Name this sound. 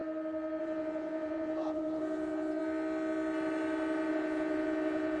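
boat horn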